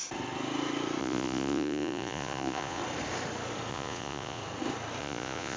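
Honda CG Cargo 125's small single-cylinder four-stroke engine running as the motorcycle is ridden. Its note swells louder about a second in, then settles back to a steady run.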